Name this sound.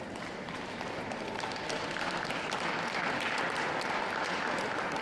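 applause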